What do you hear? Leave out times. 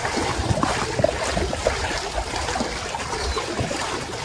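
Water pouring from a spring spout and splashing into a metal bowl as lettuce is rinsed by hand. The running and splashing shift in pitch a few times.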